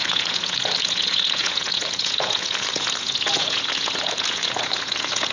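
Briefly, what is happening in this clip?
Frankfurter sausages sizzling in hot oil in a non-stick frying pan, a steady dense crackle of fine pops throughout.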